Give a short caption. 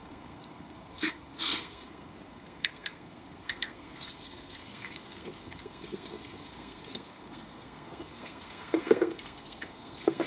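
Water from a garden hose splashing into a paddling pool as gunge is rinsed off a person's body.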